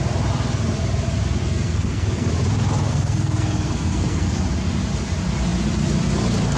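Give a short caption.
A motor vehicle passing.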